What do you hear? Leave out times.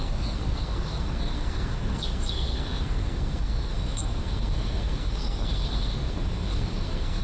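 Small garden songbirds calling.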